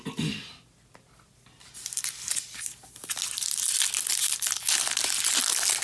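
Foil wrapper of a Topps Chrome trading-card pack crinkling and tearing as it is pulled open by hand. It starts about two seconds in as a dense crackle and grows louder toward the end.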